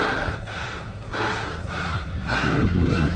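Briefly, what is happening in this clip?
A man's rapid, heavy breathing close to the microphone.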